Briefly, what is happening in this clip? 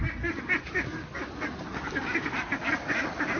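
A flock of khaki Campbell ducks calling, with many quacks overlapping in a continuous chatter.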